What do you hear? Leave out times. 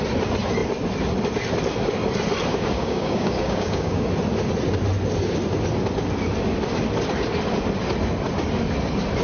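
Freight train wagons rolling close past: a steady, loud rumble with a continuous clatter of wheels on the track.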